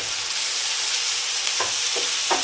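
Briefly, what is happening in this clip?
Chopped tomatoes sizzling in hot oil with onions and green chillies in a frying pan.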